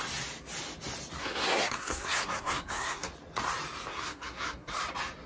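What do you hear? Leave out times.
Paper being rubbed down by hand: a pasted endpaper smoothed flat with a cloth pad over waste paper, in irregular bouts of dry scraping with light taps and clicks between.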